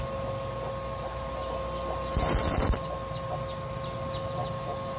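Electric arc welding: the arc of a stick welding machine crackles in two short bursts of tack welding, the first cutting off just after the start and the second lasting about half a second a little over two seconds in. A steady hum runs underneath.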